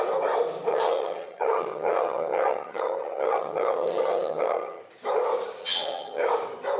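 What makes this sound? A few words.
dogs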